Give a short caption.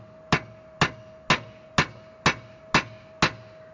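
Three-pound cross-peen sledge striking steel rivets on a sickle mower's knife section backed by a solid steel block, peening them over to fasten the section to the sickle bar.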